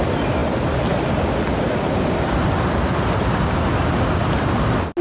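Steady rushing noise of river water and wind at a rocky shore. Near the end the sound breaks off for an instant and a voice cuts in.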